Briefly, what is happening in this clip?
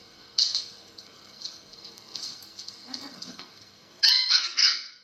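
Puppies yipping and whining.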